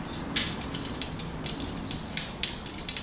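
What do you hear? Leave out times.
Kennel panel rods being screwed by hand into their holes.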